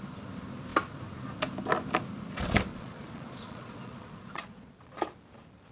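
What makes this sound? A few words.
taps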